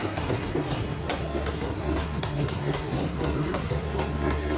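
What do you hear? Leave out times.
A steady low hum under frequent small, irregular clicks and ticks.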